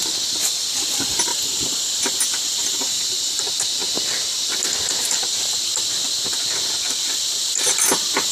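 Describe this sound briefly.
Steady high-pitched insect chorus, with scattered sharp clicks and knocks throughout.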